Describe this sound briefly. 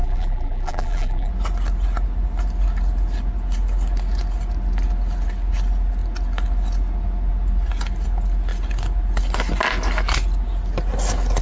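2024 Topps Series 1 baseball cards flipped through by hand, card sliding off card: faint scattered ticks and slides.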